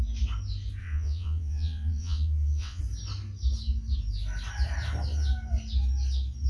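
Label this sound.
birds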